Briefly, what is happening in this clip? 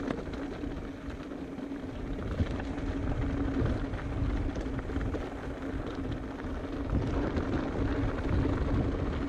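Mountain bike riding down a steep, rocky alpine trail: a continuous rattle and rumble of the tyres and frame over stones, full of uneven knocks, with a steady hum under it.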